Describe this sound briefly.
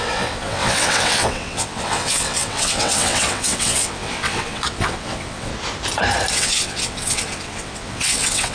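A bunch of keys on a key ring jangling in the hands in short, irregular bursts, mixed with small clicks from a plastic flip-key fob case being handled and opened.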